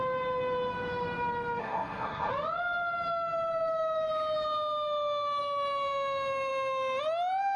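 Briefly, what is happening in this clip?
Fire engine's siren wailing as the truck drives past.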